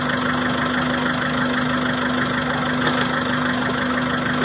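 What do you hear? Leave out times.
Safari jeep engine idling with a steady hum.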